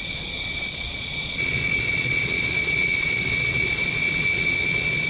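Steady dusk chorus of insects: a constant high hiss with a shrill unbroken tone running through it, a little stronger from about one and a half seconds in, over a faint low rumble.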